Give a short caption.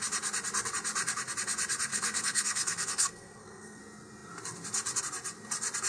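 100-grit sandpaper rubbed by hand over the edge of a laser-cut cardboard ring in quick, even back-and-forth strokes, bevelling the edge.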